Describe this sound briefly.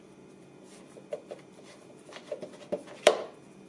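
Plastic blender cup being handled: a silicone spatula scrapes and knocks against the inside of the clear plastic cup while thick, coarsely ground almonds are stirred, in irregular knocks and scrapes.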